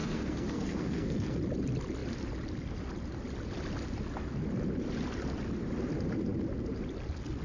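Ocean waves heard underwater: a deep, muffled rushing surge that comes up quickly at the start, then holds, rising and easing slightly.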